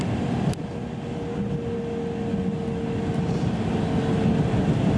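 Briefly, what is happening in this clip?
Inside a moving train: a steady rumble of wheels on the track, with a faint whining tone that comes and goes several times.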